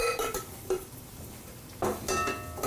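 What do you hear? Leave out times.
Metal cookware clanking as a stainless steel saucepan is fetched and handled.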